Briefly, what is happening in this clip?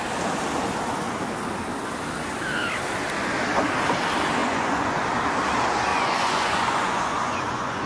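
Road traffic: cars passing on a nearby road, their tyre and engine noise swelling and fading in several long waves.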